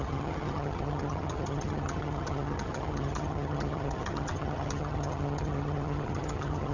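Typing on a computer keyboard: quick, irregular key clicks starting about half a second in, over a steady low hum.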